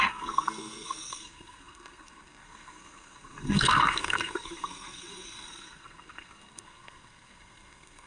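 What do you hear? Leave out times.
Scuba breathing through a regulator underwater.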